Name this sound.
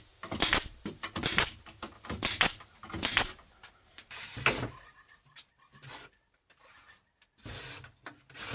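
nail gun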